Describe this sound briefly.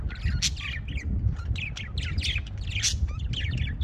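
Several budgerigars chirping and chattering continuously in quick short notes, with the occasional harsher squawk.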